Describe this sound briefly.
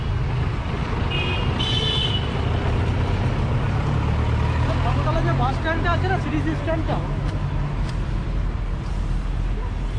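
City street traffic: engines running in a steady rumble.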